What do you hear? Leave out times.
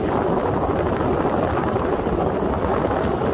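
Sea Ray 21 MC motorboat under way: a steady rush of wind on the microphone mixed with the running engine and the water along the hull.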